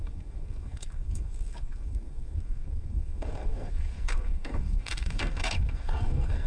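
Low, steady rumble of wind and choppy water around a small fishing boat, with a few short clicks and knocks from handling tackle in the boat, mostly in the second half.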